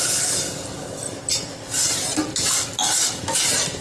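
Water poured from a steel tumbler into a stainless-steel pot of rasam, followed by a steel ladle stirring it, clinking and scraping against the pot several times.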